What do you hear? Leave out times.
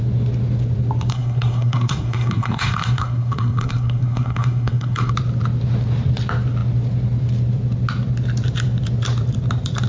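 Slime being pressed and packed by hand into a clear plastic jar.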